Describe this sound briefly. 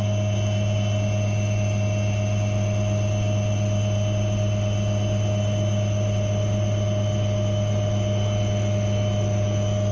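HAL Dhruv twin-engine helicopter in flight, heard from on board.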